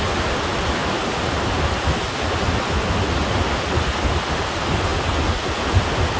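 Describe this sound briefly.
Glacier-fed Kennicott River rushing steadily, a constant broad roar of water with a deep low rumble underneath.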